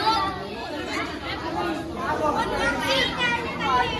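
Many boys talking at once: a steady babble of overlapping chatter with no single voice standing out.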